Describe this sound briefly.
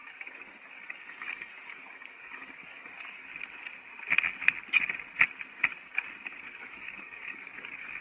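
Mountain bike riding over a rough dirt trail: a steady rolling rattle.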